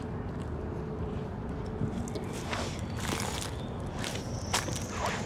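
Irregular footsteps on dry garden soil scattered with dead leaves, starting about one and a half seconds in after a quiet start.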